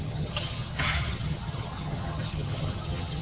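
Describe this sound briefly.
Steady high-pitched insect drone over a constant low rumble.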